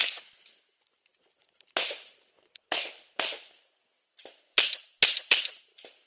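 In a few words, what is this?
gunfire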